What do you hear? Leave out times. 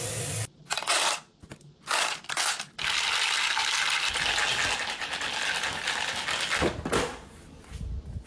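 Tap water running into a stainless steel dog bowl as it is washed in a sink, in several separate stretches of steady splashing hiss that start and stop abruptly. Between them come knocks and clanks of the metal bowl being handled.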